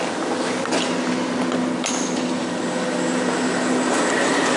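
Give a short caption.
OTIS hydraulic elevator's sliding glass doors and machinery.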